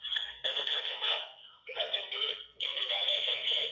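Several men's voices shouting in loud, harsh bursts, with short breaks in between.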